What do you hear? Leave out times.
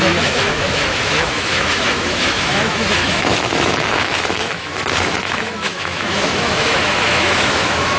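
Fireworks on a pyrotechnic castle tower.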